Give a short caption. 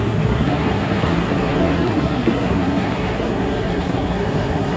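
Jet engines of a Boeing 737 climbing away after takeoff, a steady distant rumble.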